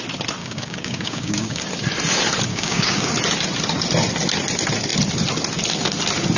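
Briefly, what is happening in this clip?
A burning house crackling.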